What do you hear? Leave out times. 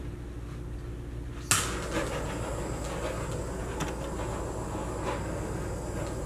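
A couple of sharp clicks.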